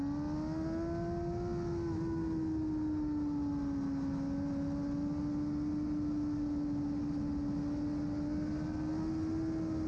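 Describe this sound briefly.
2017 BMW S1000RR inline-four sportbike engine through an Akrapovic exhaust at track pace.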